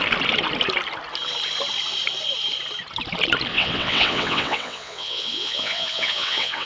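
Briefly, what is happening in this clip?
Scuba diver's regulator breathing underwater: hissing inhalations with a thin whistle alternate with bubbling rushes of exhaled air, several breaths in a row.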